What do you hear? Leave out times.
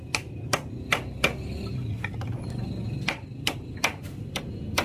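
Hand hammer driving nails through cane ladder rails into wooden rungs: sharp strikes in quick runs of several blows, with short pauses between runs.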